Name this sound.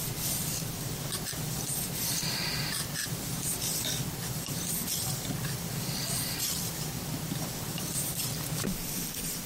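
sharpening stone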